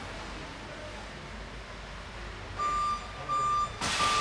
Sound effects > Human sounds and actions
MALLORCA TOWN 06
Recorded around a mixed-use neighbourhood of Palma in the early evening. 4 lanes of traffic including busses driving by, the banging of flower market being dismantled can be heard sometimes. People talking etc. Recorded with a Zoom H6, compressed slightly
ambience, background, foley, mallorca, town